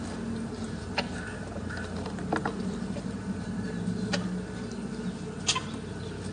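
Ragdoll mother cat purring steadily close up, with a handful of short sharp clicks scattered through it.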